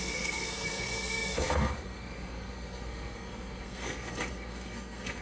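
A dialysis machine running with a steady hum and a thin high whine. There is a knock about one and a half seconds in, after which the hiss drops, then light clicks and taps as parts inside the open machine are handled.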